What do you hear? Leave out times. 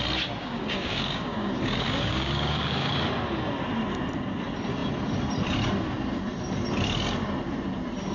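Allis-Chalmers TL20 wheel loader's engine running loudly, its pitch rising and falling several times.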